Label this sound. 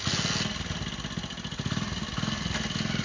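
motorcycle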